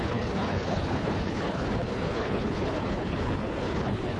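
Steady rushing noise of wind and water aboard a passenger ferry under way, with a low rumble underneath.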